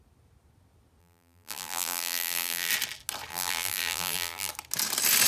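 Plastic LEGO pieces from the 40460 Roses set poured out of a clear plastic bag onto a LEGO baseplate. After nearly two seconds of quiet they clatter loudly in three spells lasting about four seconds, then one brief rattle at the very end.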